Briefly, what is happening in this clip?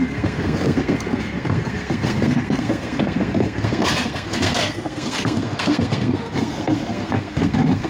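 Plastic bag liners crinkling and cardboard boxes being handled and knocked, an irregular clatter of crackles and thumps.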